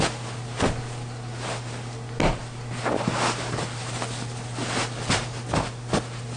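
Pillows being tossed and dropped onto a bed, making about seven short, sharp slaps and thuds at uneven intervals, over a steady low hum.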